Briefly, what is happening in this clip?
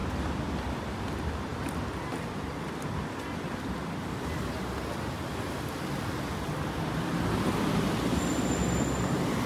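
City street traffic.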